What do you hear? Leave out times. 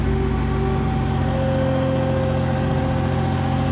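Engine of a Caterpillar Navigator 5500 piggyback forklift, running steadily as the machine drives.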